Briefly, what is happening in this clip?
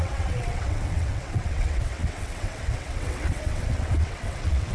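Wind buffeting the camera microphone outdoors: an uneven, gusting low rumble.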